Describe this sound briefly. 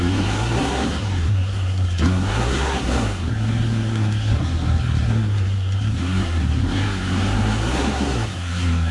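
Honda Talon X side-by-side's parallel-twin engine running through an aftermarket Evo Performance exhaust. It repeatedly revs up and drops back as the machine accelerates and eases off.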